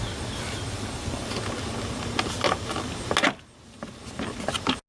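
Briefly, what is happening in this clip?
Hands handling the plastic kick and sill trim panels in a car's footwell: a few scattered plastic clicks and knocks.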